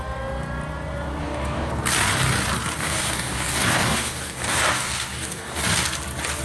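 Gyro-Trac 500HF forestry mulcher on a tracked loader: the engine and spinning mulcher drum run with a whine that shifts in pitch. About one and a half seconds in, the drum bites into brush and wood, grinding and splintering in loud bursts, with two peaks in the second half.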